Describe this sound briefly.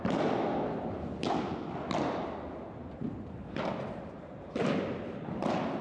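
Padel rally.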